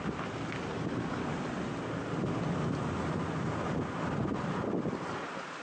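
Wind buffeting the microphone of a moving car, a low rumble with irregular flutters over the car's road noise; the rumble drops away near the end.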